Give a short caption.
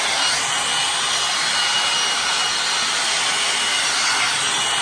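IKOTE hot-air hair dryer brush running steadily: a constant rush of blown air with a faint high motor whine, as it is drawn through long hair.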